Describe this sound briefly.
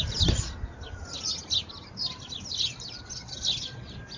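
Birds chirping, a dense chorus of rapid high chirps throughout. A few dull thumps come through.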